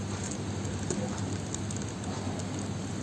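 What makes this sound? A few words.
papyrus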